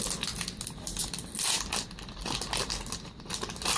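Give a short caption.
Foil booster-pack wrapper crinkling and tearing as a trading-card pack is opened and handled, in irregular crackly bursts.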